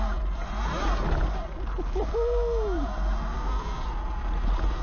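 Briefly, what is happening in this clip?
72V E-Ride Pro SS electric dirt bike's motor whining while riding a trail, its pitch rising and falling with the throttle.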